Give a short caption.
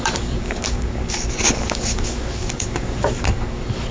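Stiff Panini Prizm trading cards being handled and sorted: scattered light clicks and rustles as the cards slide against one another and are set down, over a faint steady hum.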